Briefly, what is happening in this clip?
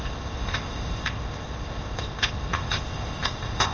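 Scattered short metallic clicks and taps of a screwdriver prying off lug-nut covers and a lug wrench working the lug nuts on a car wheel, over a low steady hum.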